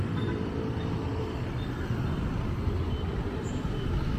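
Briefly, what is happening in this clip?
Steady city street traffic noise from passing vehicles, including a jeepney.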